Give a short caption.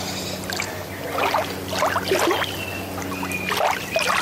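Floodwater lapping faintly.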